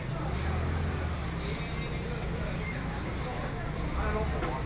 Sanzhong District, New Taipei City, Taiwan - SoundWalk, Traditional markets